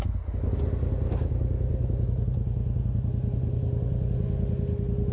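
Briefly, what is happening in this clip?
Side-by-side UTV engine idling steadily.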